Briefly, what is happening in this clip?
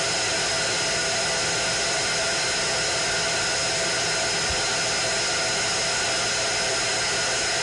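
K40 CO2 laser cutter running an engraving burn: a loud, steady whir of its fans and pumps, with several constant tones over the rushing.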